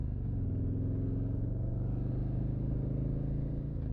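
2019 Harley-Davidson Electra Glide Standard's Milwaukee-Eight 107 V-twin engine running steadily as the bike cruises along the road, heard from the saddle.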